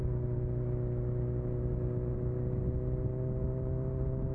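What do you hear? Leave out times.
Motorcycle engine running at road speed.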